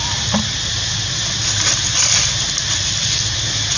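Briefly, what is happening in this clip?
Soft rustling and scuffling in dry leaves as macaques move about, over a steady low rumble.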